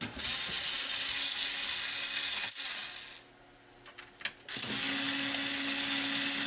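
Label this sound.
power driver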